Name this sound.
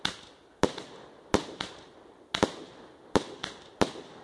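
fireworks cake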